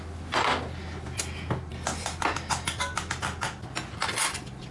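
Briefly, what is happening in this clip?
Cutlery clinking against bowls and dishes during a meal: many sharp, irregular clinks, some single and some in quick clusters.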